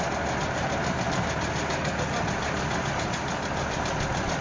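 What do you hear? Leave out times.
Engine of a concrete paving machine running steadily with a rapid, even pulse while it spreads and levels fresh pavement concrete.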